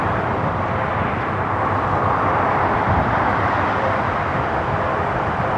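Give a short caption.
Steady distant vehicle rumble and hiss with a faint steady hum, no single event standing out.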